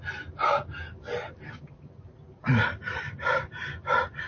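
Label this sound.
breathing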